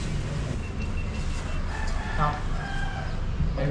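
A rooster crowing once: one long call that starts about a second in and lasts about two seconds, over a steady low background hum.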